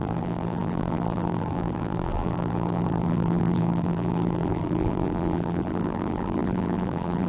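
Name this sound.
engine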